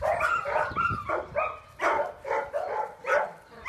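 Dogs barking at play: a quick run of short, sharp barks, about two a second, starting abruptly just after the start.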